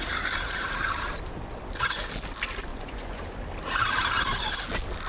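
Fishing reel being wound in three spells of about a second each while a hooked fish is played, over a steady rumble of wind and water.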